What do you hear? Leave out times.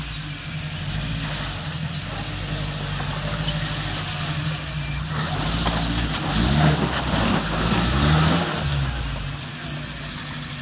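Solid-axle-swapped Toyota Tacoma's 3RZ four-cylinder engine running under load as the truck crawls over rock, revving up in bursts and dropping back.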